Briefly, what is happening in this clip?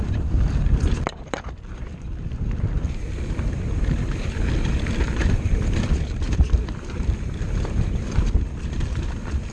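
Orbea Laufey hardtail mountain bike riding a rough dry dirt trail: wind buffeting the microphone over the constant rumble of tyres on the ground, with scattered clicks and knocks from the bike over bumps.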